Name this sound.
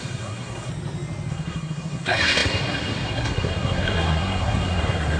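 motorcycle engine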